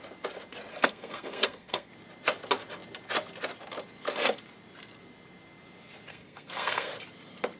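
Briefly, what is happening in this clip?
Quick clicks and knocks of a projector lamp module being handled and pulled out of its bay: plastic and metal housing parts tapping and scraping.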